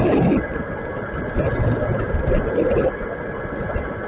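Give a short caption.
Wind buffeting the microphone of a moving e-bike's camera, with road noise from tyres on wet pavement. It comes in irregular gusts.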